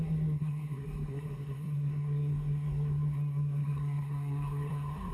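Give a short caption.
Yamaha AR240 jet boat's engines running at speed: a loud, low, steady drone that shifts pitch a couple of times.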